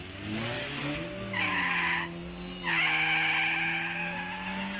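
Car engine revving up, then tyres squealing in two bursts: a short one about one and a half seconds in, and a longer one from about three seconds in.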